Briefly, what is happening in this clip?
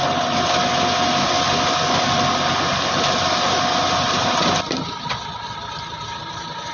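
Concrete mixer truck running steadily as it discharges concrete down its chute, with a couple of held whining tones over the engine.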